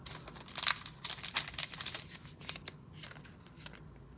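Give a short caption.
Glossy Panini Mosaic trading cards being handled and shuffled, giving scattered light clicks and snaps as the cards slide and tap against each other.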